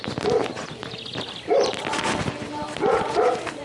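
A dog barking a few times in short separate barks.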